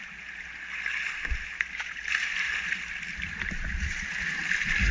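Kayak paddle strokes splashing in the flowing creek over its steady rushing, with low thumps building near the end, the loudest about five seconds in.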